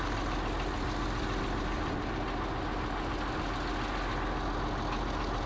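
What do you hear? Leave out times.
International Harvester TD24 crawler's 1091-cubic-inch diesel engine running steadily.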